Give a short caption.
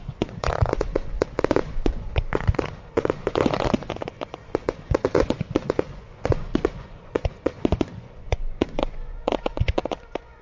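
Japanese star mine fireworks barrage: shells bursting in quick succession.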